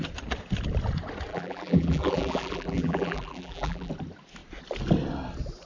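Wind rumbling in gusts on the microphone over open water, with scattered knocks and rustles as a landing net on a long pole is swung out and brought back aboard a bass boat.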